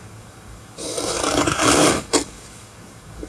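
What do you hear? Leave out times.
Steel carving gouge slicing through tulip tree wood, cutting facets on the outside of a bowl. There are two cuts.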